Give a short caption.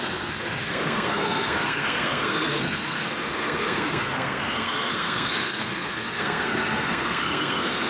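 Several 21.5-turn brushless electric RC late model race cars lapping a dirt oval.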